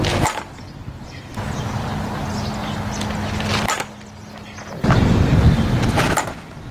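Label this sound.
softball bat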